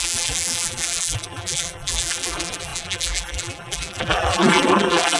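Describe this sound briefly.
Loose copper windings from scrapped electric motors being picked through and handled.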